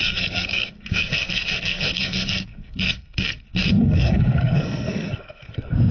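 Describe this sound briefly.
Underwater hull scrubbing heard on a diver's camera.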